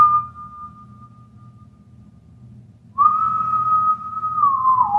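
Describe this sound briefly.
A person whistling a slow tune.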